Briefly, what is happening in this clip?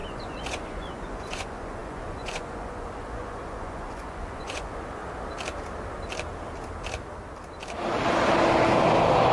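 Boeing 737-400 jet engines running. The first part is a distant, quiet rumble with a few faint clicks.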